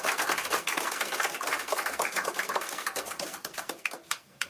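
A room of people applauding, many hands clapping fast, thinning out and dying away near the end.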